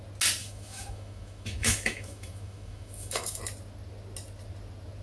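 Sharp clicks and knocks of Canon LBP251 laser printer parts being handled and fitted back together: two single clicks about a second and a half apart, then a quick run of small clicks.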